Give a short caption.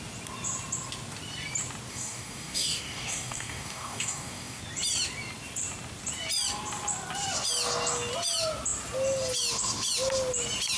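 Birds calling.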